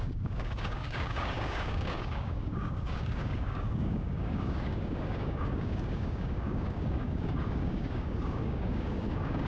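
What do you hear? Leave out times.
Wind buffeting a GoPro's microphone on a fast snowboard run, over the steady hiss and scrape of the board sliding on chopped, packed snow.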